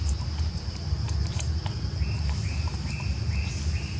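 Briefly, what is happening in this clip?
Forest ambience: a steady high insect drone over a low rumble.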